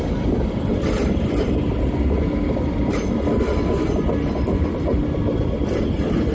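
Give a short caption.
Train moving on the rails.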